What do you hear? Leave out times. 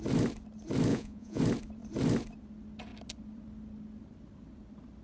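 Miniature potato masher pressing boiled potatoes in a small glass bowl.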